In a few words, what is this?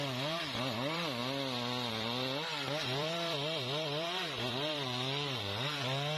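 chainsaw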